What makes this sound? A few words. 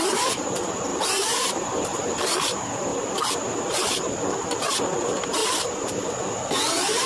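cordless drill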